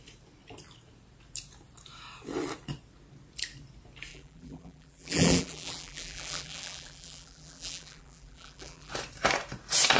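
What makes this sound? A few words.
chewing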